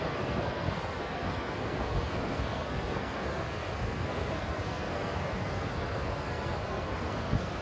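Steady noise of heavy surf from a stormy sea breaking on a beach, mixed with wind buffeting the microphone.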